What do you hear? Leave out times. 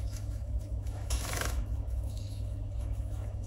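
Soft rustling and small clicks of a caique preening its feathers.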